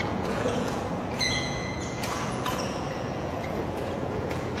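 Badminton rackets hitting a real-cork Aeroplane feather shuttlecock: a few sharp hits in the middle, with a short high squeak of a shoe on the court about one and a half seconds in, all echoing in the hall.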